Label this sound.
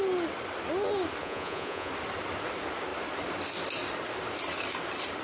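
baby rattle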